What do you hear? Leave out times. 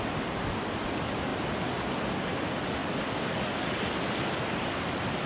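Whitewater rapids of a river rushing steadily, heard close to the water, an even, unbroken wash of noise with no let-up.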